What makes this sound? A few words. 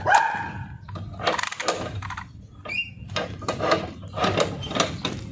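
dog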